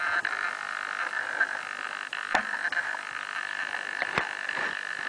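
A frog calling, one long continuous buzzing trill that runs on without a break. A few sharp clicks stand out above it, about two and a half seconds in and twice more a couple of seconds later.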